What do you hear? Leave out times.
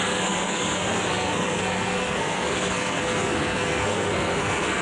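Garuda Indonesia Boeing 737's jet engines on its landing rollout, a continuous rushing roar.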